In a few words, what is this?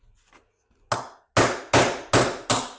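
hammer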